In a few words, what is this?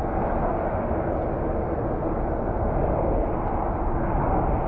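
rumble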